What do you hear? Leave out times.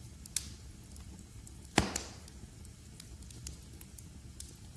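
Log fire crackling in a fireplace: scattered sharp pops over a steady low noise.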